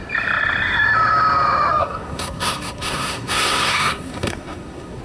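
A bantam rooster crows once for about two seconds, its pitch falling at the end. A cordless drill then gives a few short harsh bursts against the boards.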